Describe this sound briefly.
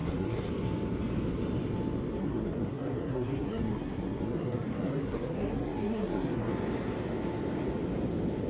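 Steady low rush of wind on the microphone mixed with breaking surf.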